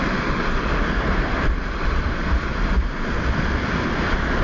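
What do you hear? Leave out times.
Whitewater rapid heard from a kayak running through it: loud, steady rushing water with waves washing over the boat, and low buffeting on the microphone.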